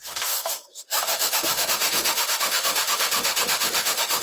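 A lemon is grated on a metal hand grater to zest it. A few short scrapes come first. About a second in, fast, even scraping strokes start, about eight a second, and they stop just before the end.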